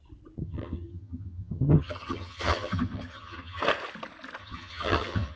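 Muddy water splashing as a plastic bucket repeatedly scoops it up and throws it out of a shallow pool, bailing it dry. The splashes start about one and a half seconds in and come roughly once a second.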